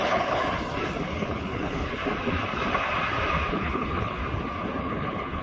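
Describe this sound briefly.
Jet airliner engines running, a steady loud rush of noise with a faint higher whine.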